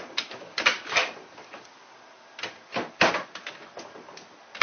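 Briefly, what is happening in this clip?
Yellow pry bar levering against a Reach 2S biometric holster gun safe mounted on a wooden cabinet, giving irregular sharp clacks and knocks as the bar shifts and bites against the safe and wood, about half a dozen loud ones.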